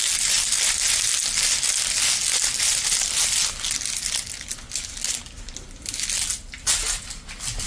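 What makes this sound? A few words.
plastic crinkling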